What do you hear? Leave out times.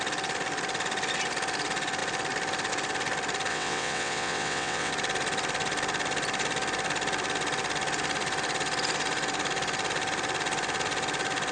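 Super 8 film projector running: a steady mechanical whir with a constant hum tone.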